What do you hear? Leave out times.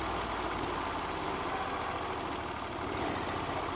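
Norwood portable bandsaw mill's engine running continuously.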